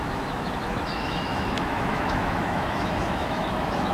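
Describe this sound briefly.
Steady low outdoor rumble.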